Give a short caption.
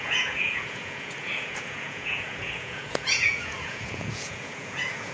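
Two-week-old Siberian husky puppies squeaking and whimpering while they suckle: short high squeaks, one after another at irregular intervals.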